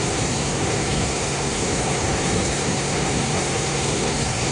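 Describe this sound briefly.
Steady forge-shop machinery noise.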